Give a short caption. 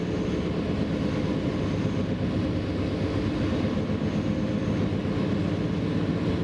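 Passenger train coach running at speed, heard from inside: a steady rolling rumble of wheels on rail with a low drone.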